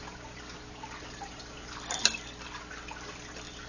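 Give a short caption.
Scattered light taps, scratches and rattles from a kitten playing with a ball-on-a-spring toy and clambering on a wooden chair's rungs, over a steady low hum, with one sharper click late on.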